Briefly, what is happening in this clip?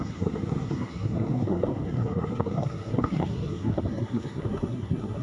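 Motorcycle being ridden along a street: steady engine and road noise with a heavy low rumble and a few small knocks.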